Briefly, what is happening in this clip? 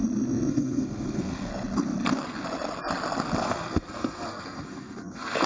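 Longboard wheels rolling fast on asphalt with wind rushing over the helmet camera's microphone.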